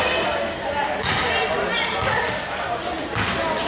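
A basketball bouncing on a sports-hall floor: four separate bounces, roughly a second apart.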